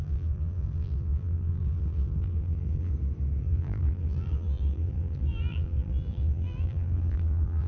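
Steady low outdoor rumble, with a bird giving a short series of quick chirps about four and a half to six and a half seconds in.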